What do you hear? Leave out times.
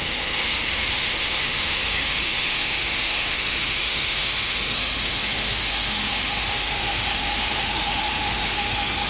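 Sawmill log band saw running steadily, with a continuous high-pitched hiss of the blade.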